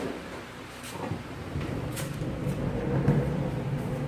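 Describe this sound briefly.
Plastic clunks and knocks from handling the lid of a top-loading washing machine.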